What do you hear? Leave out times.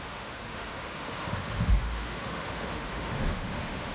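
Ocean waves breaking and washing onto a shore: a steady rush of surf with irregular low thuds as waves break.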